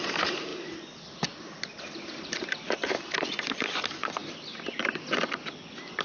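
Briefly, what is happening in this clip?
Light plastic clicks and taps, with some rustling, as a squeeze water-filter straw and its packaging are handled.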